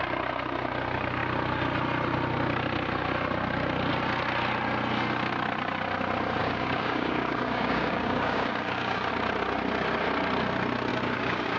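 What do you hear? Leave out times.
Eurocopter EC 155 helicopter on its landing approach: twin turbines, main rotor and Fenestron tail fan running loud and steady.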